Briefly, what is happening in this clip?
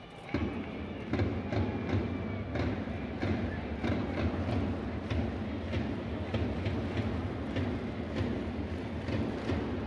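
Japanese baseball outfield cheering section.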